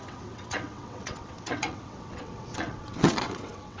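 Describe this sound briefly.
Irregular metallic clicks and clanks from a chain hoist and its chain as the engine is being raised.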